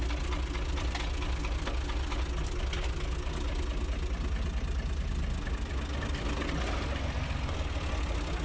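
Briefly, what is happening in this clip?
UTB 445 tractor's diesel engine running at a loud, steady idle, freshly started, heard from inside the cab.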